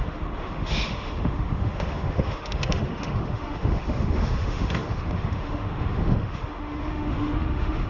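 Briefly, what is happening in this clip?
Wind buffeting the microphone of a moving bicycle, with steady tyre rumble and a few short clicks and rattles from the bike as it rolls over rough, cracked concrete.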